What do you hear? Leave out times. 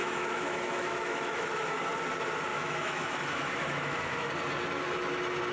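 Clausing-Metosa 24-inch engine lathe running with its spindle and chuck turning.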